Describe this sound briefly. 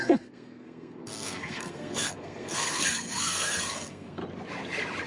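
Spinning reel's drag buzzing in bursts as line is pulled off by a hooked diamond trevally making a run.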